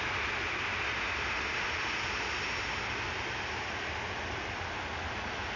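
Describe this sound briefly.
Airliner engines.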